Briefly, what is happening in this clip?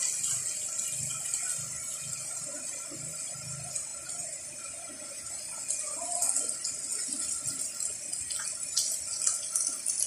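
Heavy rain falling on trees and a flooded street, a dense steady hiss that gradually eases.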